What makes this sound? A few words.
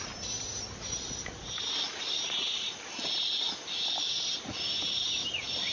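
insects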